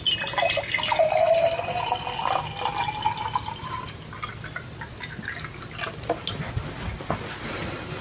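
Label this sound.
pouring water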